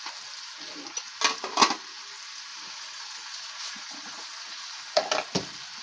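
Cabbage stir-fry sizzling steadily in a wok. Sharp metal clanks come about one to one and a half seconds in as an aluminium lid is set on the pot of pap beside it, and a few more knocks follow near the end.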